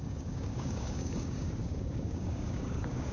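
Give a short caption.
Wind buffeting the microphone over choppy sea, a steady low rumble with waves washing underneath.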